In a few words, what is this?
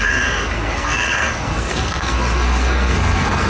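crow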